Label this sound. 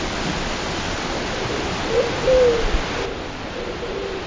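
owl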